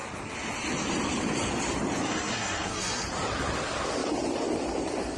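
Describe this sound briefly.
Wind rushing over the microphone during a downhill ski run, mixed with skis scraping and hissing over packed snow.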